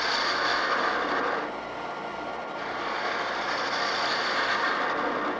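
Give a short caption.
A spindle gouge cutting a spinning padauk blank on a wood lathe.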